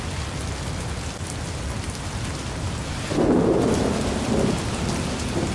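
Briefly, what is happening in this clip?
Thunderstorm ambience.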